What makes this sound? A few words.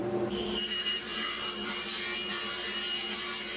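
jointer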